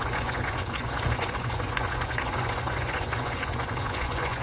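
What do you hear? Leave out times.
Pork-belly kimchi stew bubbling at a steady boil in a small yellow pot, with a constant stream of small pops and gurgles from the thick broth.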